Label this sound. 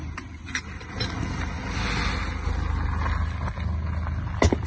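pot lid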